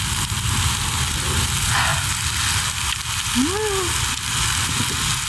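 Meat sizzling on a grill pan atop a small wood-burning camp stove, a steady hiss. There is a short hummed "mm" from the eater a little past the middle.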